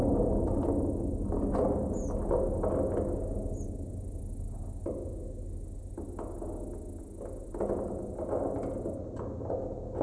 Adomiskis, Lithuania, watertower
another abandoned watertower from soviet kolchoz times...geopphone on the body of metallic tower and omni mics for ambience
Utenos apskritis, Lietuva, 26 August 2020, 14:45